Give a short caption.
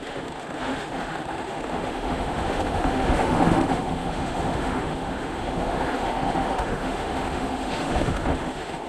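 Mountain bike riding noise: a steady rumble of the bike rolling over rock, with frequent small rattles, clicks and knocks from the bike.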